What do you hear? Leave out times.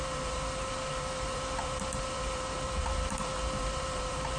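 Computer mouse clicking.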